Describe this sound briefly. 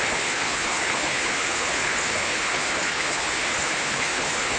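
Steady, even rushing hiss of wind through coconut palms as a rainstorm gathers.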